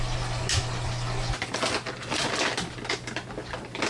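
Irregular light clicks and taps of handling around aquarium tanks and their fixtures, over the low steady hum of aquarium equipment. Part of the hum drops away about one and a half seconds in.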